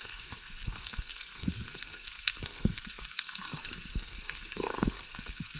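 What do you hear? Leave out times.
Underwater sound picked up by an action camera.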